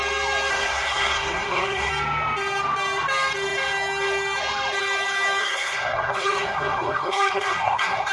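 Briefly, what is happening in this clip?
Several fire engine sirens sounding at once, slow rising and falling wails overlapping fast yelps, as a column of fire engines drives past, with the trucks' engines running underneath.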